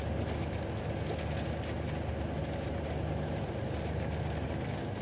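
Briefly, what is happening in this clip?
Inside a truck cab on the move: the diesel engine running steadily under the hiss of wet road and tyre noise.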